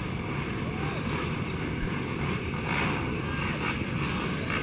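Racing ATV engines running at the start line in the distance, a steady rumble mixed with wind buffeting the microphone.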